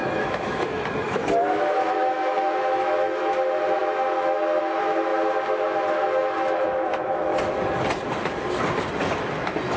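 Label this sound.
train whistle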